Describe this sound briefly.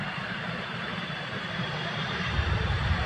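Jet noise from a four-engine Boeing 747-400 freighter rolling out just after touchdown.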